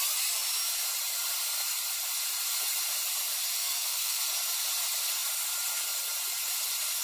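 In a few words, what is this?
router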